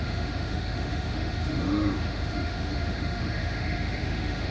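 Camera drone's propellers whining steadily in flight, several steady high tones over a constant low rumble.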